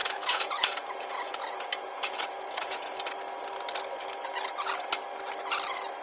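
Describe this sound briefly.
Hand tools working on the car's underside, many quick irregular clicks, taps and clinks of metal on metal over a steady workshop hum.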